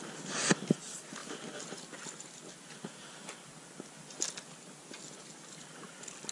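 Spinning rod and reel being handled and cast: two sharp clicks about a second in, then light scattered ticks and knocks.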